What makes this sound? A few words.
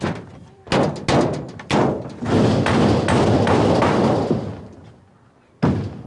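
knocking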